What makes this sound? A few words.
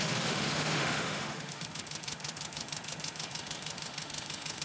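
car engine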